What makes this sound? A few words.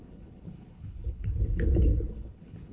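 reel side plate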